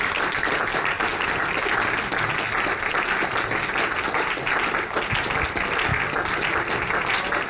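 A congregation applauding: many hands clapping at once in a dense, continuous stream.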